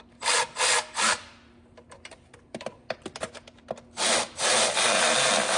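Handheld power tool running bolts down in three short bursts, a few light clicks, then a longer run of about two seconds near the end, tightening the bolts.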